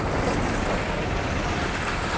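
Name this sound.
wind noise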